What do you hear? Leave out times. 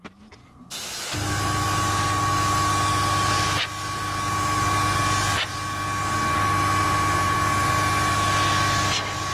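Airbrush spraying paint.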